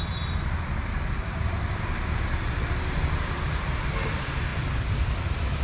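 Wind buffeting the microphone: a steady, uneven low rumble with a hiss above it.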